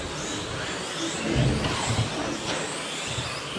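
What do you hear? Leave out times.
Several 1/10-scale short course RC trucks racing, their electric motors whining up and down in pitch as they speed up and slow down, with dull thumps from time to time.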